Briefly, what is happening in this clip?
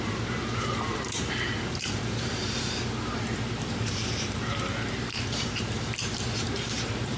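Close-up eating sounds: a person chewing food eaten by hand, with about half a dozen sharp mouth smacks or clicks scattered through. A steady low hum sits underneath.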